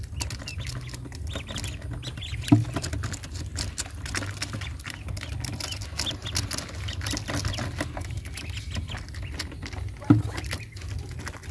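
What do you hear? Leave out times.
A brood of ducklings calling now and then in short peeps, over a steady patter of small clicks from their feet and beaks on a plastic mesh floor and water dishes. Five sharper knocks stand out at intervals.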